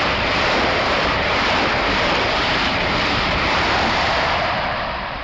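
High Speed Train (InterCity 125) passing at speed close by: a loud, steady rush of wheels on rail and air, easing off a little near the end.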